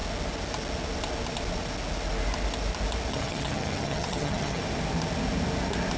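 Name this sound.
computer clicks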